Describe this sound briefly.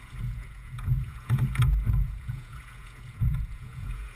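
Wind buffeting the microphone in uneven gusts, with the rush of water past a J/24 sailboat's hull and a few short knocks.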